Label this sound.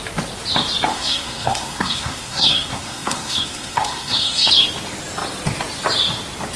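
horse hooves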